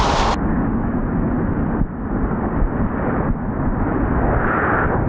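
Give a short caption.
Heavy wind buffeting the microphone.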